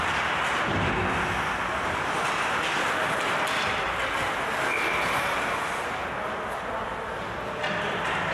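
Ice hockey game on an indoor rink: skates scraping the ice, a steady rink noise, with sharp knocks of sticks and puck a few times. A short high call sounds about four and a half seconds in.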